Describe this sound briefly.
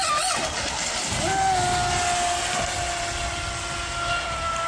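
Pro Boat Sonic Wake RC boat's brushless electric motor whining at speed.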